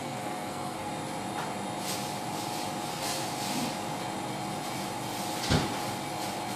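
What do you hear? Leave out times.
Steady kitchen appliance hum, with a few sharp knocks and clicks of things being handled.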